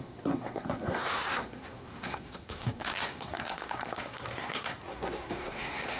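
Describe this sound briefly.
Cardboard box and foam packaging being opened and handled, with a plastic anti-static bag crinkling, coming and going irregularly with a few sharp taps and clicks.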